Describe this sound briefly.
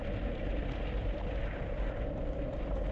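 Mountain bike rolling downhill on a snowy, icy road: a steady rush of tyres and wind on the microphone, with a steady drone-like hum over it.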